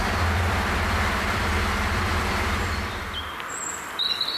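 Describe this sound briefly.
A passing train moving away.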